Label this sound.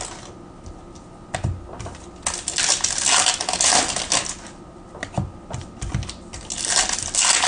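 card pack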